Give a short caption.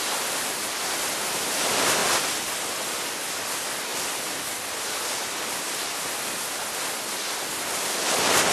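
Skis sliding over snow.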